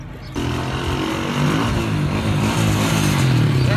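Small motorcycle engine running from about half a second in, its pitch rising and falling slightly with the throttle.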